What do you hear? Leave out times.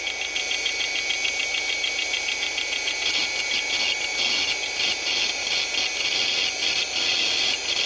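Hitachi DK225A-14 2.5-inch hard drive seeking under a benchmark, its head actuator clicking over a steady high whine, in a drive the owner calls very unhealthy.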